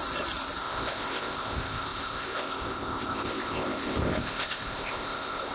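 A really loud, steady chorus of periodical cicadas: a continuous high-pitched drone that does not let up. A low rumble runs underneath, with a brief thump about three and a half seconds in.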